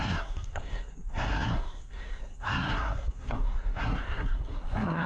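A man grunting and roaring with strain in repeated loud bursts, a little over one a second: the effort of dragging a 500 to 1000 lb log by hand.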